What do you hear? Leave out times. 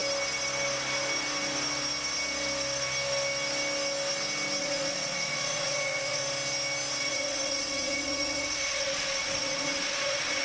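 Align T-Rex 600 electric RC helicopter in flight: a steady high whine from its electric motor and drivetrain over the rush of the main rotor, the rushing swelling and easing a few times as it manoeuvres.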